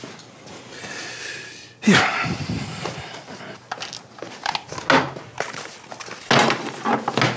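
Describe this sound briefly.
Table lamps being set down on a wooden desk and their plugs pushed into a power strip: irregular thunks, knocks and clicks of handling.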